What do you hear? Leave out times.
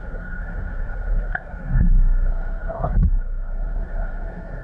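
Stream water heard from a camera held underwater: a steady low rumble and muffled rushing.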